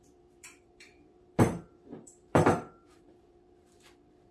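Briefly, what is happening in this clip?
Kitchen clatter.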